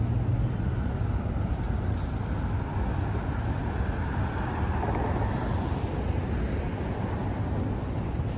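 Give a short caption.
City street traffic: a steady low rumble of passing cars and idling engines, with people's voices nearby.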